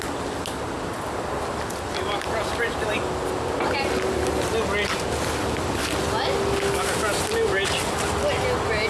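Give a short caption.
Voices calling and talking without clear words, over a faint steady hum, with a few scattered clicks.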